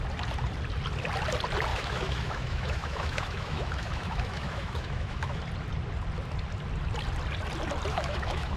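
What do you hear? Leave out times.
River water running and lapping.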